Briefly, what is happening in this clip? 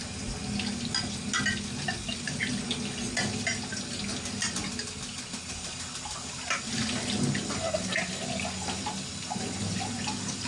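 Tap water running into a stainless steel sink while small steel cups and bowls are rinsed by hand, with scattered sharp clinks of metal dishware knocking together.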